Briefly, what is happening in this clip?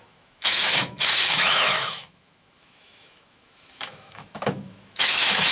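An old corded Black & Decker power tool running in two bursts.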